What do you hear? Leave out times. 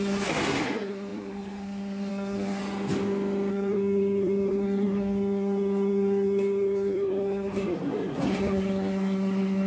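Bending press machine running with a steady motor hum, broken by a handful of sharp metallic knocks at uneven intervals.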